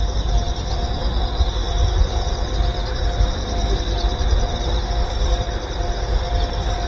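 Crickets and other insects trilling steadily in the trackside grass, with a faint tone repeating about twice a second and a low rumble underneath.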